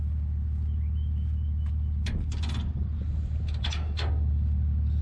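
Steel rear gate of a dump trailer swinging open, with two clusters of metal clanks as it swings and its spring latch pin catches, about two and four seconds in. A steady low engine drone runs underneath.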